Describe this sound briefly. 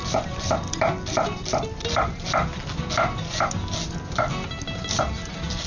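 Kitchen knife chopping an onion on an end-grain wooden cutting board.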